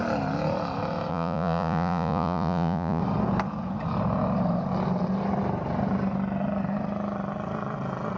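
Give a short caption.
Engines of several autocross racing buggies running hard at racing revs, the pitch rising and falling as they accelerate and pass.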